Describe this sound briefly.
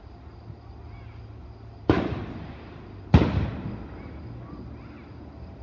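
Aerial firework shells bursting.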